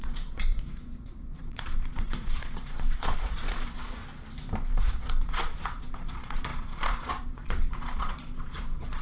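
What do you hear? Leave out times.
Hockey card pack wrappers being torn open and crinkled, with cards slid and handled in between.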